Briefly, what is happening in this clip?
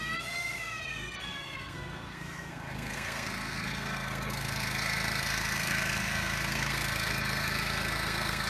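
Engine of a Grillo Climber 7.13 ride-on mower running under load while towing a van stuck in mud.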